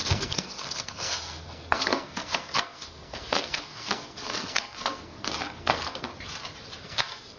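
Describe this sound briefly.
Cardboard firecracker boxes and plastic-wrapped cracker packets being rummaged through and shifted in a cardboard carton: crinkling and rustling with many small taps and knocks.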